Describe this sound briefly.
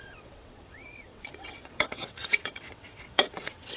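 Steel pole-climbing irons clinking and clanking against a concrete utility pole as a lineman climbs, in two spells of quick sharp metallic clicks. In the quieter stretch between them a bird chirps a few times.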